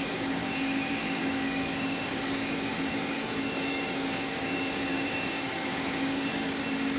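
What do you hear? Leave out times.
Okuma MB-5000HII horizontal machining center milling a small workpiece: the spindle and cutter give a steady whine made of several constant tones over an even hiss.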